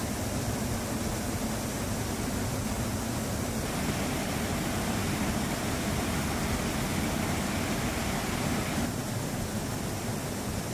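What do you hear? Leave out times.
Steady, loud rushing noise of engines and airflow inside a military transport aircraft's cargo hold in flight. Its tone shifts at a few points.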